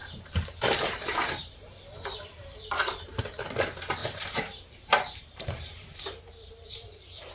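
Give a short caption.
Steel plastering trowel scraping and tapping as plaster is spread onto a ceiling, in short irregular strokes.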